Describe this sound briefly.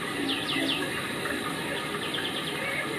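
Steady rush of running water.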